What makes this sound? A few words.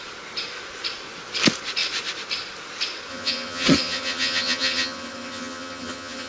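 wooden pole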